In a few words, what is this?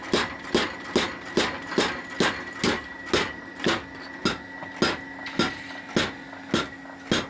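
power hammer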